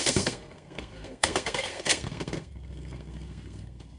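A Beyblade X top, Dran Sword, spinning in a clear plastic Beyblade X stadium. It clatters loudly against the plastic about one and a half seconds in, then settles into a steady low hum.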